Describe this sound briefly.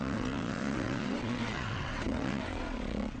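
KTM EXC 450 enduro bike's single-cylinder four-stroke engine, revving up and down as it is ridden over rough ground.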